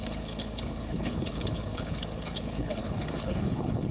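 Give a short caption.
Portable fire-pump engine idling steadily.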